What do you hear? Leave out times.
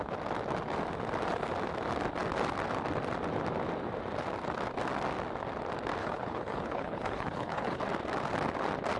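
Steady wind rush and road noise from a motorcycle riding at speed on an open highway, buffeting the camera's microphone.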